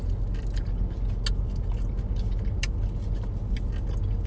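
Steady low hum with a few short, sharp clicks scattered through it.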